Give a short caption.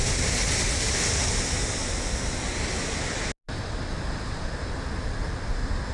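Heavy storm surf breaking against a concrete sea wall.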